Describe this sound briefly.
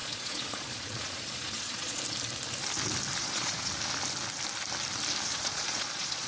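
Chicken pieces and whole tomatoes frying in hot oil in an iron karahi.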